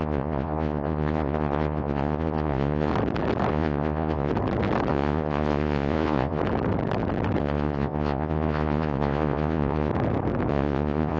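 Steady, heavy wind rushing over a bike-mounted Garmin VIRB action camera's microphone at sprint speed, close to 40 mph.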